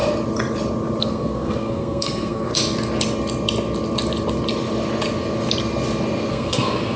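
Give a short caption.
Close-up mouth sounds of a girl chewing and sucking on something held in her mouth.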